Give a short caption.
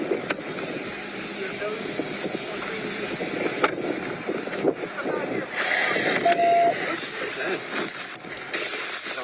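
Body-camera audio of a patrol car's trunk being opened and gear inside it being handled, under muffled voices, with a few sharp clicks.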